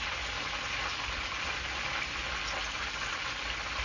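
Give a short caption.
Chicken pieces deep-frying in hot oil: a steady, even sizzle.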